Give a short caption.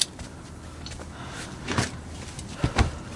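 Scattered small clicks, clinks and soft knocks over a low steady hum.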